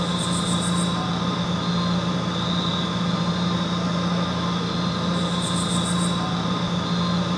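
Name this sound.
hum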